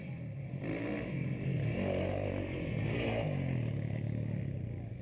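Off-road rally motorcycle engine revving hard as it approaches on the dirt track, its pitch climbing and dropping repeatedly through gear changes, loudest about midway.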